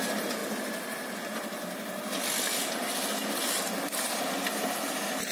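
Diesel engine of a TDT-55 tracked logging skidder running steadily close by.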